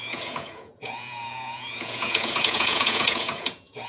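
A hand-crank cobbler sewing machine driven by a small domestic sewing-machine motor through a 3D-printer-filament belt, run in loud bursts on a motor with no speed control. A short burst comes first, then a run of about three seconds in which the motor's whine rises as it spins up and the mechanism clatters rapidly. It cuts out and starts again near the end.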